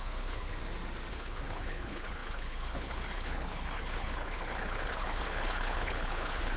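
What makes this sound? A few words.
truck engine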